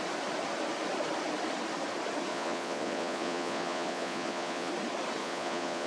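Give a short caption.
Stream water rushing over rocks in small rapids: a steady splashing roar.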